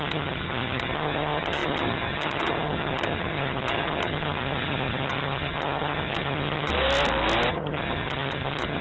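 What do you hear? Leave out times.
Honda Prelude crazy cross car's engine under hard load on a dirt track, revs rising and falling again and again as it accelerates, lifts and slides, heard loud from a roof-mounted camera.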